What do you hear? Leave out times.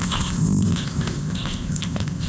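Newborn French bulldog puppies suckling at their mother's teats: a stream of small wet sucking and smacking clicks.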